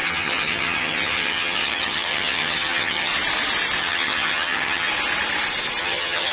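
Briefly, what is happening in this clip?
Band sawmill blade sawing lengthwise through a bayur (wadang) log, a steady, even hiss.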